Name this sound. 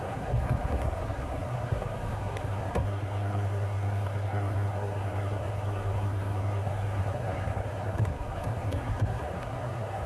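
background noise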